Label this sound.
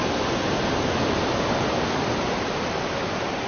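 ambient noise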